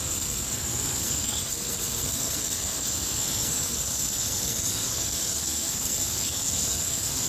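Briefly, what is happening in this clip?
Steady high-pitched insect drone over a low, even rumble of background noise.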